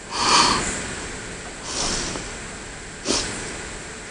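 A Yorkshire terrier snorting through its nose three times, about a second and a half apart, the first the loudest and longest.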